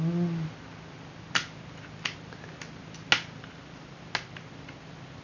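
Sharp plastic clicks and snaps from a CD case being handled and opened, about five of them spread out, the loudest about a second and a half and three and a half seconds in. A short low hum of a voice comes at the very start.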